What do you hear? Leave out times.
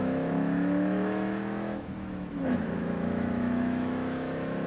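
A 2006 Ford Mustang GT's 4.6-litre three-valve V8, with a Roush cold air intake and catless exhaust, pulling hard in a low gear after a downshift, heard from inside the cabin.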